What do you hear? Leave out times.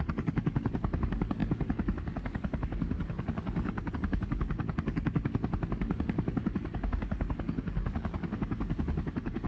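Steady rotor noise of the aircraft carrying the camera: a loud, fast, even buzz that holds unchanged throughout.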